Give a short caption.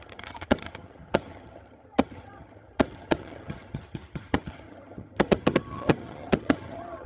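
Aerial fireworks going off: many sharp bangs in quick succession.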